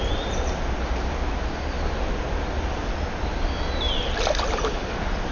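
Steady riverside ambience of flowing water with a low rumble underneath. Two faint whistles sound, one near the start and one about three and a half seconds in, and a brief cluster of clicks comes about four and a half seconds in.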